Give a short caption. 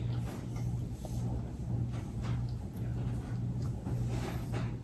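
Boiled crawfish shells being cracked and peeled by hand: a scatter of faint crackles and small clicks, over a steady low hum.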